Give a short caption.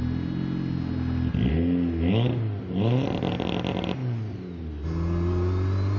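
A turbocharged 1.5-litre Honda four-cylinder, swapped into a Honda Brio, revved again and again, its pitch climbing and falling with each rev.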